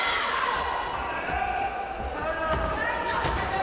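Shouting voices in a boxing hall, with dull low thuds from the ring in the middle.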